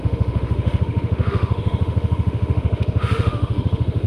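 Motorcycle engine idling with a steady, rapid low putter. Two brief whooshes fall in pitch, about one and a half and three seconds in.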